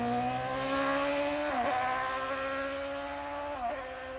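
Hillclimb racing car accelerating hard, its engine note climbing in pitch and then dropping sharply twice, about two seconds apart, as it changes up through the gears.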